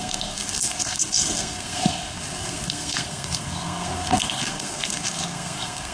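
Slime being squeezed and pressed by hand, giving quiet, scattered sticky clicks and pops, with one sharper pop about four seconds in.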